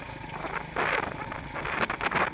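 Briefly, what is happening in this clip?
Beta Alp 200 trail motorcycle running down a rocky green lane, its engine under wind noise on the microphone. Frequent knocks and rattles come through as the bike jolts over loose stones.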